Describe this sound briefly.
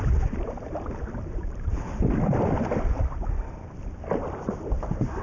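Water splashing on and off as a hooked muskie thrashes at the surface beside a boat.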